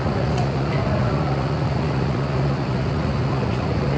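EF64 electric locomotive humming steadily at the platform, with a constant low drone from its running equipment.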